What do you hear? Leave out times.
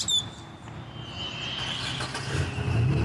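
Small birds chirping in three short bursts of rapid high notes.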